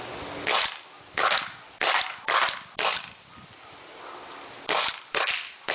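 Autococker paintball marker firing. Nine sharp pops come in two quick strings: five shots about half a second apart, a pause of about two seconds, then four more.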